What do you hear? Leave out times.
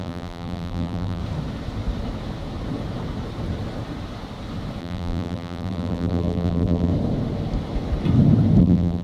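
Steady rain with thunder rumbling.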